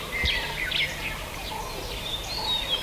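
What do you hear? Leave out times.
Birds chirping and calling in a steady chorus of short, quick notes, with one short note repeating at an even pace underneath.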